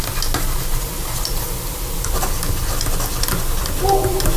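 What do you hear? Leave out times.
Stylus tapping and scratching on a drawing tablet while handwriting words, a scatter of small sharp clicks over a steady low hum.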